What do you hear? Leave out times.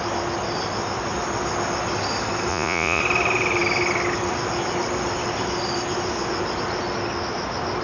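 Steady chorus of insects with a fine pulsing high buzz and a low steady hum beneath.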